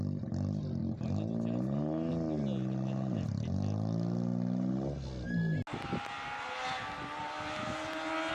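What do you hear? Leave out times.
Rally car engines at high revs in three quick clips, the pitch climbing and falling repeatedly with throttle and gear changes.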